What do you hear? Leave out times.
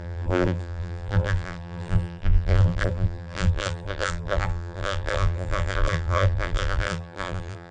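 Screwdriver and chainsaw housing parts clicking and knocking as a cover is unscrewed and worked off the saw's body.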